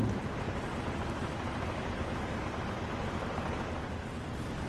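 Steady vehicle rumble, with a brief low thump right at the start.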